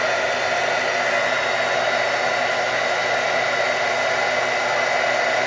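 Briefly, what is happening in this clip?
A corded handheld electric tool runs steadily with a blowing hiss and a thin high whine.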